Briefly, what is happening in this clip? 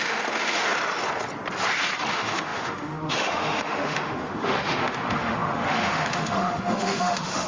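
Giant slalom skis carving on hard-packed snow.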